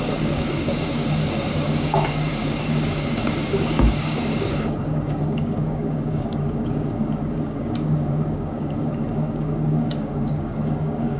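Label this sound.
water tap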